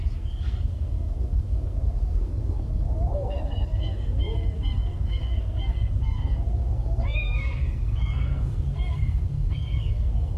Whitepark Bay, Northern Ireland - An unbelievably calm day, springtime activity in the natural amphitheater
At this jagged promontory in the stunning Northern Ireland coastline the cliffs and bare rocks form a natural amphitheater that gives the soundscape a reverberant quality it would not have in the open. On this unbelievably warm, calm day it creates a very special atmosphere. Gulls, eider ducks, oystercatchers, rock pipits, cormorants and people all contribute. The distant shouts are an extreme sports group (Aquaholics) that leap off cliffs into the sea below. The rather sinister bass is a helicopter for wealthy tourists to see the view from above. They regularly fly over but even when on the ground the drone, 5km away, is constant and never stops.